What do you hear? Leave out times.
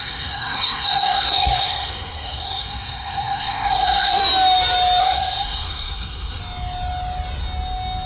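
64 mm electric ducted fan of a foam RC F-16 jet whining in flight.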